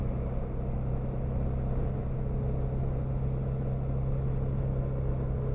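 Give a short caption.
Suzuki V-Strom 650's V-twin engine running at a steady cruising speed, its even low hum mixed with wind and road noise on the bike-mounted microphone.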